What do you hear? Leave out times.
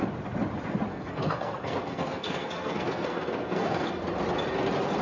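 Tennessee Tornado steel roller coaster train rolling along its track.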